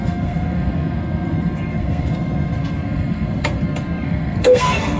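Hakodate city tram running, heard from the cab: a steady low rumble of wheels and motor with a faint steady whine and a few light clicks. Near the end comes a short loud clunk, followed by a hiss.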